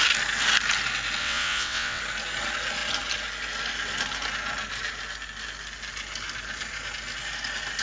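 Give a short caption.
Motorized plastic toy car racing track running: a steady mechanical whir and rattle of its gears as small toy cars clatter round the plastic track.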